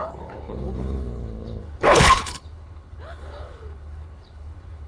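A dog's low growl, then about two seconds in a sudden, short, very loud roaring snarl, followed by a faint whine.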